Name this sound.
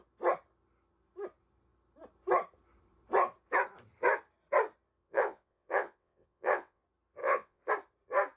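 dog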